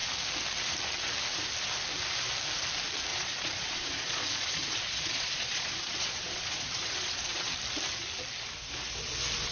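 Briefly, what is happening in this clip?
Sliced onions, garlic and red bell pepper frying in hot oil in a cast-iron skillet, a steady crackling sizzle. A few brief knocks come along the way.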